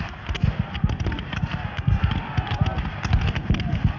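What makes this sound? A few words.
musket fire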